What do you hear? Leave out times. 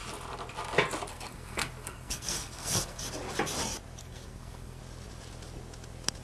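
Cut-open steel drums being handled and shifted: scattered scrapes, rubs and clunks of thin sheet metal, with a few louder knocks.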